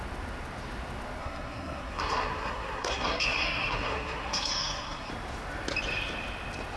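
Tennis rally on an indoor hard court: a series of sharp pops from the ball being struck by racket strings and bouncing, about one to one and a half seconds apart, the loudest about three seconds in. Short high sneaker squeaks follow several of the hits, over a steady low rumble.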